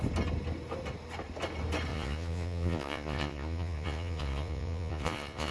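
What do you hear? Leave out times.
CASE 851EX backhoe loader's diesel engine running steadily while the backhoe arm digs, with repeated sharp knocks and clanks from the bucket and arm.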